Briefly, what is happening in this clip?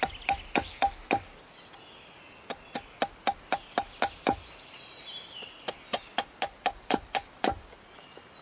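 Small hatchet striking a wooden stick held on a wooden chopping block while shaping a wooden nail.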